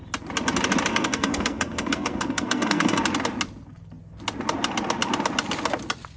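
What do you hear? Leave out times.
Aldi Gardenline spring-loaded retractable hose reel winding its hose back in. Its mechanism clicks rapidly over a low whirr, in several runs separated by brief pauses, under a powerful spring.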